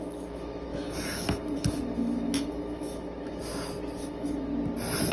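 Graphite pencil drawn along a ruler's edge on paper: faint scratching strokes ruling straight lines, with a few light clicks and taps.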